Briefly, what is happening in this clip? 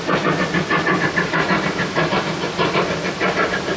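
Steam locomotive working a train, its exhaust beating in a steady, rapid rhythm over a continuous hiss of steam.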